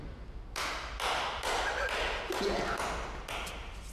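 Sharp, evenly spaced hand claps beating time at about two a second, each with a short ring off a hard-walled room, made by a man as he dances.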